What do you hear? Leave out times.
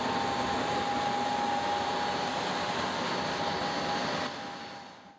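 Snowdon Mountain Railway diesel rack locomotive running under power.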